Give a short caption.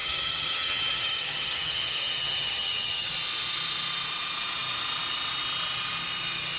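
Corded rotary polisher with a foam pad running steadily against car paint during paint correction: a steady high electric motor whine whose pitch wavers slightly.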